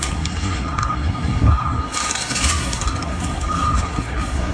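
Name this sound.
car chime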